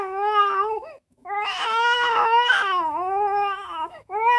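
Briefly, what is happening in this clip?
Young baby crying in repeated wailing bouts with short breaths between them.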